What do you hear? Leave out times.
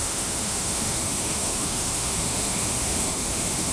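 Rushing water of a river or waterfall, a steady even rush with no break.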